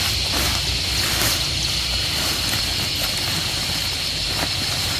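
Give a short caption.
Steady, high-pitched drone of insects, with faint scattered clicks over it.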